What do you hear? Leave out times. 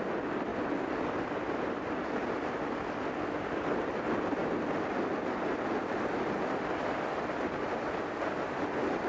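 Supermoto motorcycle cruising on a paved road, with heavy wind rush over the microphone.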